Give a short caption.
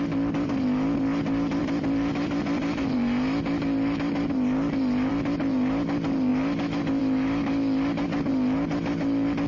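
Turbocharged LS V8 held at high revs through a long burnout.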